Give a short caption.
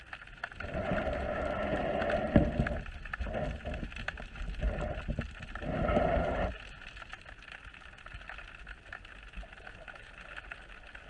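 Muffled underwater sound picked up by a camera held below the surface.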